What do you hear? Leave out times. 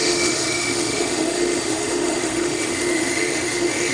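Band saw with a narrow 3/16-inch blade running and cutting through spalted wood.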